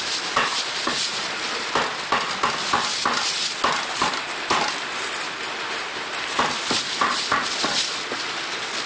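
Thin plastic carrier bag rustling and crinkling as plastic-wrapped takeout plates are packed into it, with irregular sharp knocks and clacks.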